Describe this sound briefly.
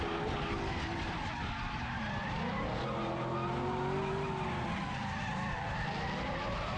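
Drift cars sliding in tandem: engines revving up and down again and again over a continuous noise of skidding, screeching tyres.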